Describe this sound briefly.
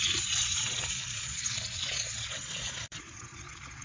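Water from a hose gushing into an aluminium pot of rice as the rice is rinsed by hand.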